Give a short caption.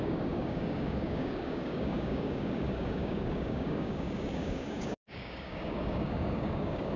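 Rushing water of a trout river: a steady, loud noise with no rhythm.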